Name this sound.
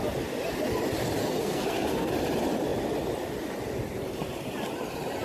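waves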